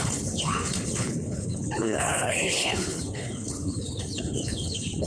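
A white dove's wings fluttering and rustling against the hand that holds it, loudest in a short burst about two seconds in. Faint, quick, falling bird chirps follow near the end.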